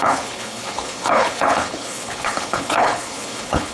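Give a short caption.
Walnuts being crushed under a wooden rolling pin on a wooden cutting board: a single sharp click.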